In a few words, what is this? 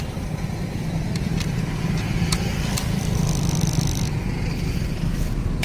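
electric drill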